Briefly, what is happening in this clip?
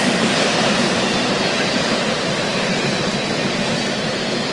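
CSX mixed freight train passing close by.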